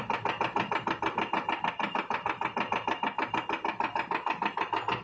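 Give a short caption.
DAKIOU JTCQ-D roll punching machine running at speed, stamping curved paper blanks from a printed paper roll.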